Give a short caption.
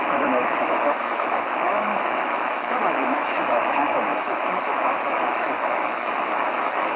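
Shortwave radio broadcast of speech in Shan playing through a Tecsun PL-600 receiver's speaker, set to narrow bandwidth. The voice sits under steady static hiss and sounds muffled, with the high end cut off.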